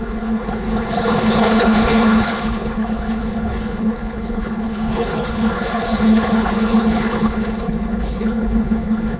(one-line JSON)
{"title": "Galatas, Crete, in the tube", "date": "2019-05-02 14:20:00", "description": "a tube for rainwater in concrete", "latitude": "35.51", "longitude": "23.96", "altitude": "3", "timezone": "Europe/Athens"}